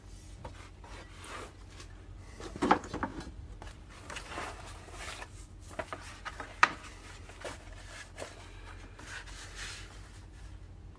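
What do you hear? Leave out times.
Hand tools and materials being handled on a workbench: scattered sharp knocks and clicks as tools are set down and picked up, with intermittent scraping and rubbing against wood and leather.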